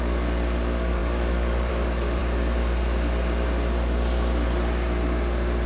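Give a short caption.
ANCA CNC tool grinder grinding a solid carbide end mill under coolant spray: a steady machine drone with several held tones, a low hum and an even spray hiss.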